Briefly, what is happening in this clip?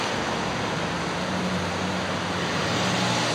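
Steady street traffic noise.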